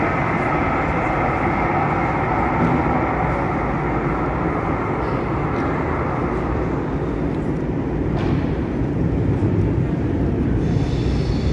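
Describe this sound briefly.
KVB Stadtbahn light-rail train pulling out of an underground platform. Its motor note rises in pitch as it accelerates, and its rumble on the rails slowly fades away down the tunnel.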